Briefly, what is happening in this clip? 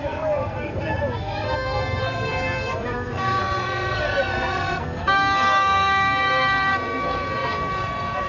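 Vehicle horns sounding in long, steady, overlapping blasts at different pitches over the noise of a large crowd.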